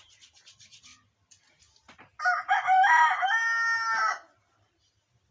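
A rooster crowing once, a loud call of about one and a half seconds in several stepped parts, starting near the middle. Before it, faint rubbing of oiled palms.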